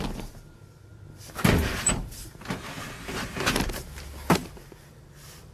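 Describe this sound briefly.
A string of knocks, bumps and scuffles inside a stripped car interior, a person shifting about in the seat with handling noise on a handheld camera. About five or six separate bumps.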